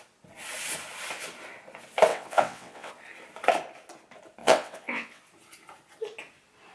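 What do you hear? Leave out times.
Cardboard toy box being folded and handled on a wooden tabletop: scattered knocks and taps, about five sharper ones, with light rustling in between.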